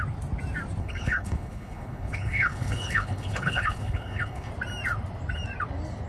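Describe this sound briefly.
Young chickens, about two months old, peeping over and over.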